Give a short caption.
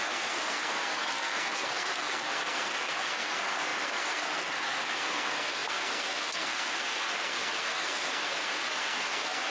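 Mountain stream rushing steadily over rocks, an even, unbroken water noise, with a few faint small clicks now and then.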